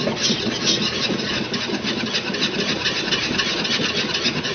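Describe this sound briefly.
Metal whisk stirring quickly in a pot of hot strawberry-rhubarb purée, mixing in powdered pectin so it doesn't set.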